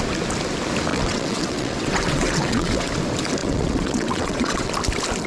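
Lake water sloshing and splashing in many small irregular splashes, over a steady wash of wind on the microphone.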